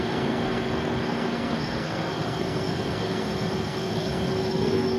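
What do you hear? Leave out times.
Cummins KTA50-G8 V16 turbocharged diesel generator engine running at steady speed.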